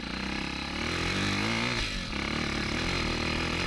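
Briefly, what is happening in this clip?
Dirt bike with a Honda Tornado-based four-stroke single-cylinder engine running on a rough grassy trail, the pitch rising and falling with the throttle.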